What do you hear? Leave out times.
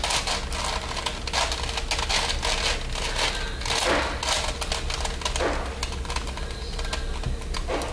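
Plastic clicking and clacking of a many-layered Rubik's-type puzzle cube being turned by hand, faint, in quick irregular runs with short pauses.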